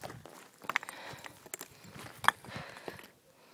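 Footsteps crunching and scuffing on loose rocks and gravel while climbing, with an irregular run of crunches and a sharp clack of stone about two seconds in.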